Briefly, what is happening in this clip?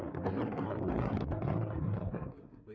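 Wind buffeting a phone microphone outdoors.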